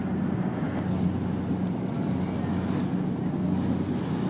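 Water bus's engine running steadily while under way, a constant low hum with an even hiss of wind and water above it.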